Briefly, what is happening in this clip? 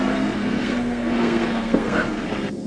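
Sportbike engines on a race circuit, heard from trackside.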